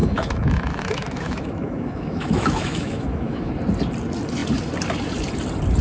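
Wind buffeting the microphone and water lapping against the hull of a drifting boat, with a couple of soft thumps, one about two seconds in and one near the end.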